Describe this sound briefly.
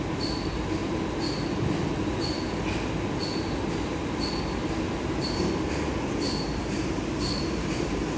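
Automatic car wash heard from inside the car: rotating brushes scrubbing over the windscreen and body amid water spray and a steady machine hum.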